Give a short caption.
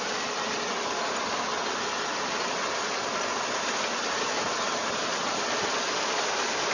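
Rice combine harvester running steadily, a loud, even mechanical din from its engine and machinery.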